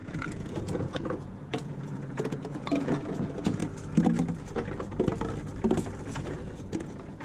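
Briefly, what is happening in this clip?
Plastic drink bottles crackling and knocking as they are handled and fed one after another into a reverse vending machine, with a steady machine hum underneath.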